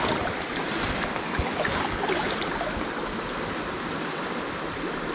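Steady rush of a creek's flowing current, running a little high, with a few faint ticks about two seconds in.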